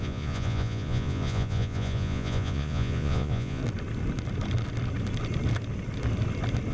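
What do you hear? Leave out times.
Ride noise from a GoPro on a descending mountain bike: a steady low rumble of wind on the microphone and tyres on the dirt trail, with constant small rattles and clicks from the bike over rough ground.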